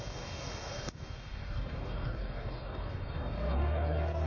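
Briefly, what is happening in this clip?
Motor scooter riding in traffic: engine running under steady wind and road noise.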